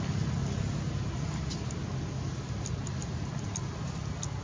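Steady low rumble of road traffic or a motor running nearby, fading a little toward the end, with faint short high chirps scattered through it.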